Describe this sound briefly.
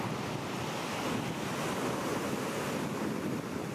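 Ocean surf breaking and washing over the rocks in a steady rush, with wind on the microphone.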